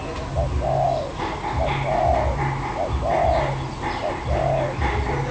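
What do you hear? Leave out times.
Spotted dove cooing.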